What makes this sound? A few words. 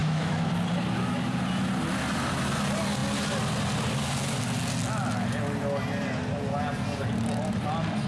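race car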